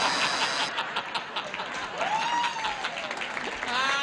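Studio audience laughing and applauding, with a dense patter of clapping throughout and one rising-and-falling cry about halfway through.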